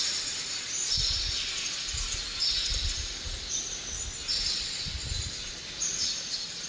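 Repeated high-pitched chirping calls from wildlife, each lasting about half a second to a second, with several dull low thumps scattered among them.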